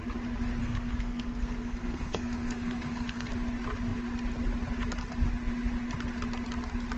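A steady low electrical hum with faint, scattered computer keyboard clicks as text is typed into a form.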